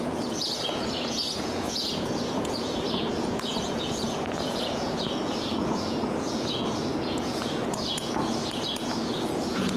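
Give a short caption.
Farrier's hammer driving horseshoe nails through a polyurethane horseshoe into a horse's hoof.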